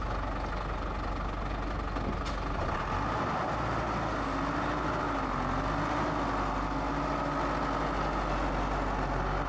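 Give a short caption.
Heavy diesel machinery running steadily, a dump truck's engine with a mini wheeled excavator at work.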